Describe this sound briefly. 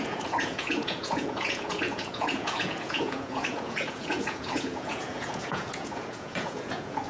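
A plastic spoon stirring thick cheese soup in a stainless steel pressure-cooker pot.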